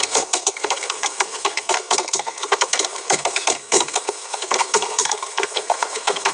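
Typing on a computer keyboard: a quick, uneven run of key clicks, several a second.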